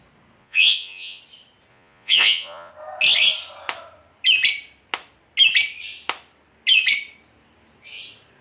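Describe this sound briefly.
Fischer's lovebird giving its long 'ngekek' chatter.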